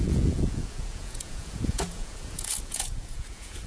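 Fiskars X15 axe splitting small pieces of wood: a sharp knock at the start and a louder crack about two seconds in, followed by two short scraping sounds.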